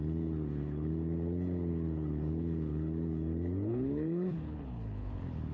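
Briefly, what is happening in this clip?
Honda CBR600 F4i's inline-four engine pulling at low speed, its revs rising and falling in quick waves.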